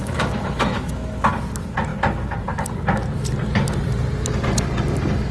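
Hitachi tracked excavator's diesel engine running steadily under load, with frequent sharp cracks and clicks as the bucket rakes through dirt, stones and brush.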